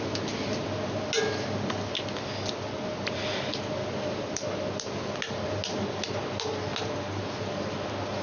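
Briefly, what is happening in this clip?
Metal spoon clinking and scraping against a 12-inch cast-iron Dutch oven while spreading apple pie filling.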